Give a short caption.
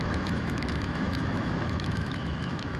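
KTM motorcycle riding on a rain-soaked road: a steady rush of tyre spray and engine noise, with many sharp ticks of raindrops hitting the action camera's housing.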